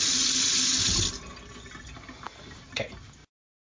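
Kitchen tap running into a sink, shut off about a second in. Then a single light knock, and the sound cuts out.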